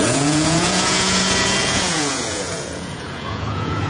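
A chainsaw engine revving: its pitch climbs in the first half second, holds high, then falls away and fades about three seconds in.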